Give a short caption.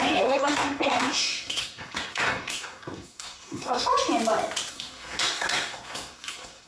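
Children's voices talking and murmuring at intervals, among short scratches and taps of felt-tip markers on paper and the table.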